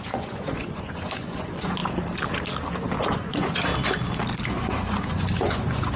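Several people eating rice by hand: chewing and wet mouth and lip smacks, with fingers working and scooping rice against brass plates, giving many small irregular clicks. A faint low steady hum runs underneath.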